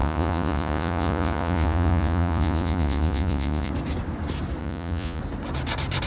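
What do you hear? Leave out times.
Paper tortillon (blending stump) rubbing graphite shading into a paper tile: a faint, scratchy rubbing in quick, repeated strokes.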